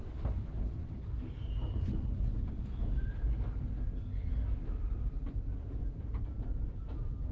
stuttgart, rathaus, paternoster
inside the old paternoster elevator at stuttgart rathaus
soundmap d - social ambiences and topographic field recordings
19 June 2010, 18:46